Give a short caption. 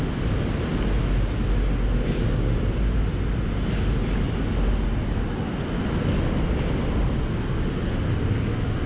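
Car driving through city traffic: a steady low rumble of engine and road noise.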